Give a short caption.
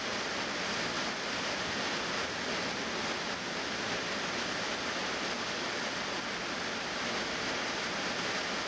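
Waterfall pouring into a rock pool: a loud, steady rush of falling water with no let-up.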